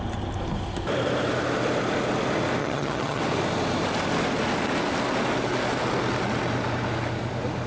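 Mercedes-Benz CLS 500 4MATIC's V8 running as the car drives slowly past, a steady low engine hum with tyre noise. The sound comes in suddenly about half a second in, swells towards the middle and eases off as the car pulls away.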